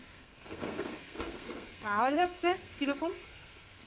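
A woman's voice saying a few words about two seconds in, with faint rustling and scraping of a taped cardboard parcel box being handled before it.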